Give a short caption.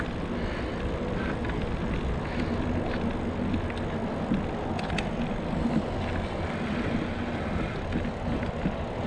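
Wind buffeting the microphone and tyre noise while riding a bicycle along a concrete footpath, a steady rushing with a few light clicks.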